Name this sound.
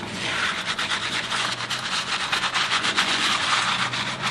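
hair washing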